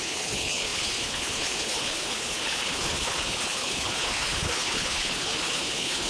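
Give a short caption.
Shallow stream water rushing and splashing steadily over rubble and debris.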